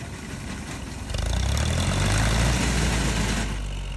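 Tractor engine running with its front-mounted wheat reaper. About a second in, a louder rushing noise and a heavier engine rumble rise and hold for about two seconds, then ease back to a steady engine hum.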